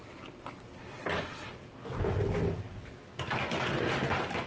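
Handling noise of small tools on a workbench: a sharp click about a second in, then two stretches of rustling and clatter as a tool is picked up.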